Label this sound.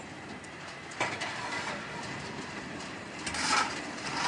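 diesel rail vehicle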